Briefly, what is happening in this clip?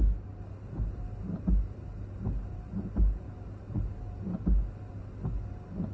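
Car windshield wipers sweeping at a steady pace.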